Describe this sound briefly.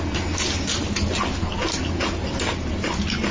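Close-up eating sounds of people eating pork curry and rice by hand: chewing, with irregular sharp mouth smacks and clicks. A faint steady low hum runs underneath.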